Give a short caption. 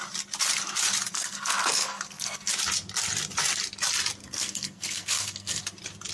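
Rapid, irregular clicks and crinkling of butter paper as hands press bread dough into a paper-lined loaf tin. A steady low hum runs underneath.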